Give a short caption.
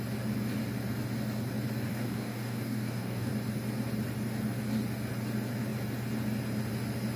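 Spiral feeder (flexible screw conveyor) running steadily, its drive motor humming as the auger draws granular material down out of the hopper.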